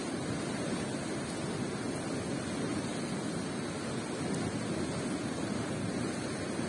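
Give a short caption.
Steady outdoor rushing noise, even and unbroken, with no distinct knocks, splashes or calls.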